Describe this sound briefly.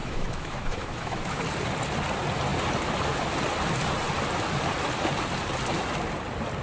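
Open-sea water sloshing and lapping in choppy waves.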